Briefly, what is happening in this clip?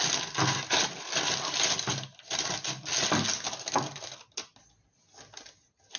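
Baking paper rustling and crinkling as it is handled, folded and cut with kitchen scissors, with many short sharp clicks among the crinkling.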